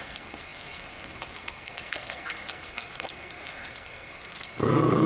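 A dog's wet chewing and licking on a slice of watermelon: faint, scattered clicks and smacks. About four and a half seconds in, a much louder, sustained low sound begins.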